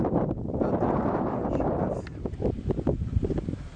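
Wind buffeting the camera microphone, heaviest for the first two seconds, then easing into a scatter of soft knocks and rustles.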